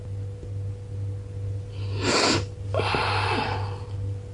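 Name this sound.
sneeze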